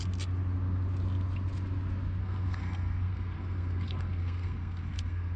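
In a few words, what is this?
fish handling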